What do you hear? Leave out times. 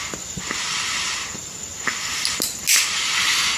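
Tobacco pipe being relit: a run of soft hissy puffs as the pipe is drawn on, broken by several sharp clicks from the lighter.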